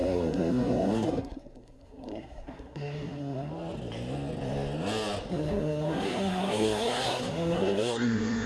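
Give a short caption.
KTM dirt bike engine revving hard, its pitch rising and falling quickly as the throttle is worked on a steep climb.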